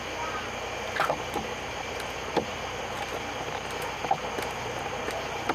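A catfish's hide being pulled off by hand: a handful of short, sharp clicks and snaps over a steady background hiss.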